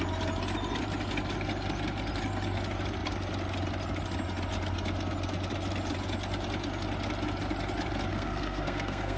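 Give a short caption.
A 640 tractor's diesel engine running steadily while pulling a multi-row maize planter through the field, with a fine, rapid rattling over the low engine drone.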